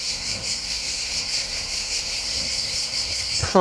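Cicadas singing in a steady chorus: a continuous high-pitched buzz with a fast flutter.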